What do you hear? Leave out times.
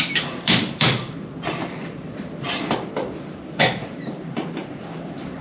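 Farrier's metal hand tools clinking and clattering against each other and the metal tool cart as they are rummaged through and picked up: irregular sharp knocks and clinks, a few louder ones among many lighter ones.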